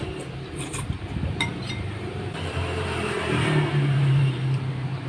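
An engine running, its low drone rising in pitch and getting louder about three seconds in, with a couple of faint clicks early on.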